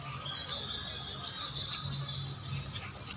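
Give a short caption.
Insects chirring in the vegetation.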